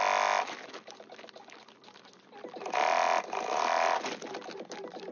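Industrial sewing machine stitching through waterproof sailcloth in two short bursts: about a second at the start, then again from about three seconds in for just over a second.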